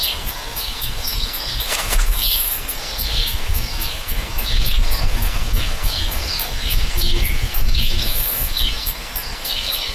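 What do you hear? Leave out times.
Outdoor bush chorus.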